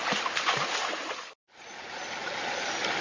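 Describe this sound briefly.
Shallow rocky stream running over stones: a steady rush of water.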